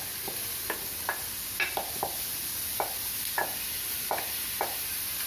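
About a dozen light, irregular taps and knocks as a plate is tipped against the rim of a frying pan and ground paste is scraped off it with the fingers into the pan.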